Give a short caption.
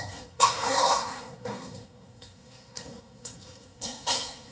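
Hand-eating sounds: fingers squishing rice and egg curry on a steel plate, with wet chewing and lip smacks.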